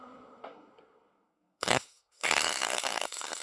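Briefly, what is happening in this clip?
Wire-feed (MIG) welder striking tack welds that join the tube bender's upright to its base.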